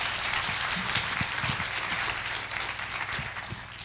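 Audience applauding in a hall, many hands clapping together, starting at once and dying away near the end.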